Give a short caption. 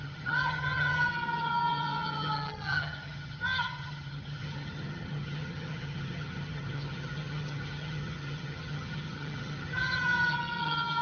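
A boy's high voice shouting parade-ground drill commands for a salute: a few short syllables.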